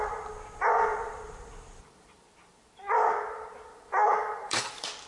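Bluetick coonhound barking four times, each bark trailing off, as she bays at a squirrel up a tree. Two sharp clicks come near the end.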